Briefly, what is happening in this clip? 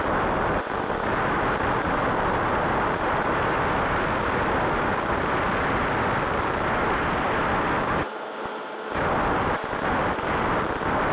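Air rushing hard over the onboard camera microphone of a Zeta Phantom FX-61 foam flying wing in flight, with a faint steady whine from its electric pusher motor and propeller underneath. The rush dips briefly a few times.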